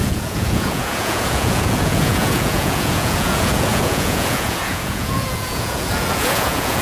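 Small waves breaking and washing up a sandy beach, with wind buffeting the microphone.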